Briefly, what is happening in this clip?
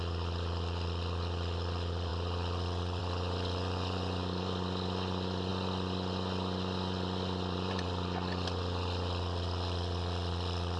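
12-valve Cummins 5.9-litre inline-six diesel running through a 4-inch straight pipe under load while towing a tractor uphill, a loud, deep, steady drone.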